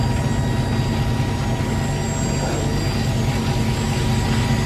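Sand delivery truck's engine running steadily with a low, even drone.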